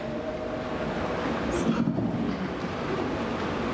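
A steady, loud rushing noise with no clear pitch or rhythm fills a pause in a man's speech.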